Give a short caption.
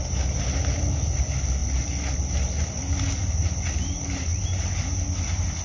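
Insects droning steadily at a high pitch.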